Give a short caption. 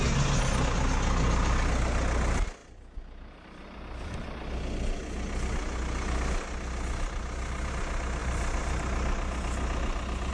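Diesel farm tractor engine running steadily.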